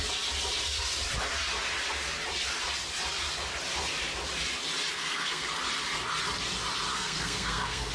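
Water spraying from a handheld hose nozzle pressed into a Newfoundland dog's thick wet coat as the shampoo is rinsed out. It makes a steady hiss of spray spattering onto the fur and the shower floor.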